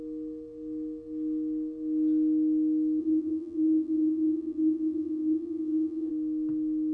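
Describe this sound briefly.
Two crystal singing bowls ringing together in pure, sustained tones, one lower and one higher.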